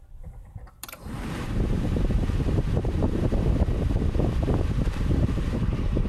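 1993 Honda Civic's electric radiator cooling fan switching on with a click about half a second in, spinning up over about a second and then running steadily and loudly. The fan switch is jumpered with a paper clip, so the fan running shows the fan relay is working properly.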